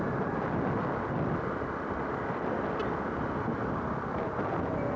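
Motorcycle on the move: a steady rush of wind noise on the microphone over the engine's rumble, with two brief knocks, one about one and a half seconds in and one near four seconds.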